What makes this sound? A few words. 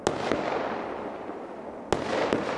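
fireworks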